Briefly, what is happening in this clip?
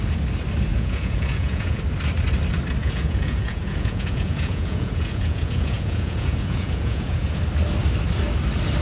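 Freight train of open goods wagons rolling past close by: a steady heavy rumble of wheels on the rails with clattering over the rail joints.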